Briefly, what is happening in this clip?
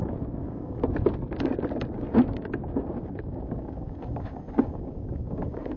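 Hardtail mountain bike descending a rough dirt trail, heard from a camera mounted on the bike's front end: a constant rumble of tyres on dirt and wind on the microphone, with frequent sharp clatters and knocks as the bike hits bumps.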